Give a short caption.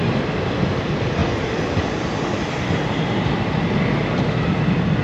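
Indian Railways passenger coaches rolling past close by, a steady rumble of wheels running on the rails.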